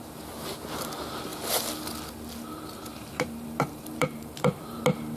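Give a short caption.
Handling rustle.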